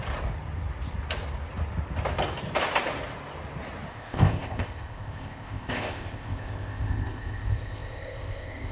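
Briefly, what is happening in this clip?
Peterbilt 320 garbage truck at work.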